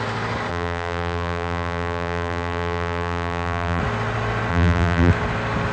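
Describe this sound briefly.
Truck engine running steadily as it tows a trailer loaded with cut Christmas trees, heard from on top of the load.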